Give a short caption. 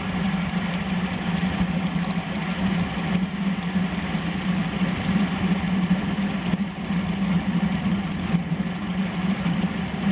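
Wind and road noise picked up by a camera mounted on a road bike's handlebars while it rides at racing speed.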